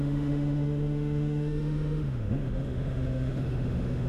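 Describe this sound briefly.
Honda Hornet inline-four motorcycle engine through a CS Racing aftermarket exhaust, heard from the rider's seat.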